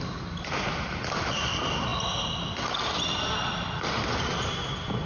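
Badminton rally: rackets strike the shuttlecock with several sharp hits about a second apart, and court shoes give short high squeaks on the hall floor between the hits.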